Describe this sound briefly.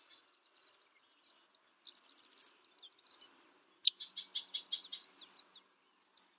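Sedge wren singing.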